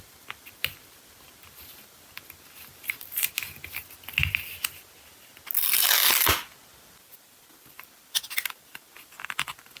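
Toy packaging and small plastic toy pieces being handled during an unboxing: scattered light clicks and rustles, with one loud tearing sound of about a second around six seconds in.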